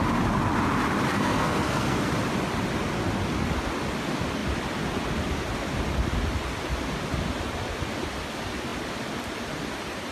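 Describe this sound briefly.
Floodwater of a high river rushing over a weir: a steady, even rush of white water.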